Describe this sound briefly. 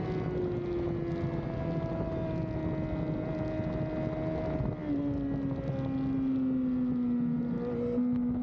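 Sport motorcycle engine on a racetrack, slowing into a corner with the engine note falling.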